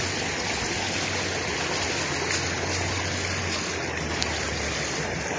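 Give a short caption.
Shallow mountain river flowing over stones, a steady rush of water.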